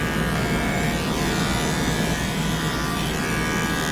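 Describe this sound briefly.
Wahl Arco cordless animal clipper running with a steady buzz, fitted with a #2 (3/8-inch) guard comb over its 5-in-1 blade set to 40, clipping through a poodle's coat.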